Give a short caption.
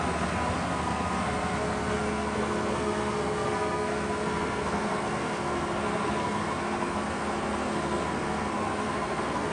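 Gardner 6LXB six-cylinder diesel engine of a generating set running at a steady speed, an even, unchanging beat with no revving.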